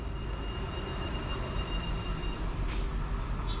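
Steady low rumble of engine, road and wind noise while riding a motorcycle slowly in town traffic. A thin, steady high-pitched squeal rides over it for about the first two and a half seconds.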